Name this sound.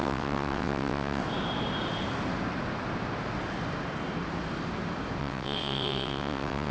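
motorcycle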